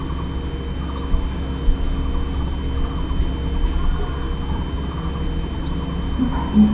Tuban, Daren Township, Taitung County - In aboriginal tribal streets
In aboriginal tribal streets, Bird cry, traffic sound, Air conditioning sound
Binaural recordings, Sony PCM D100+ Soundman OKM II